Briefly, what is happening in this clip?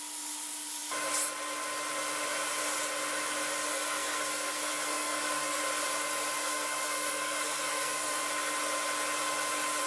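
Belt grinder running, with the wooden handle scales of a cleaver being ground against the sanding belt.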